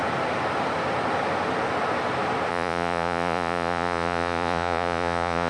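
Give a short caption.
Steady running noise inside a city bus cabin: the engine and air conditioning of the bus waiting at a traffic light.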